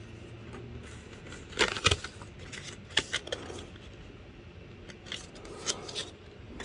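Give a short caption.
Paper instruction and warranty cards being handled and shuffled: short, faint rustles and light taps in a few scattered clusters with quiet gaps between.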